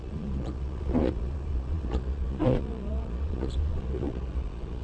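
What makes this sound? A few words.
windshield wiper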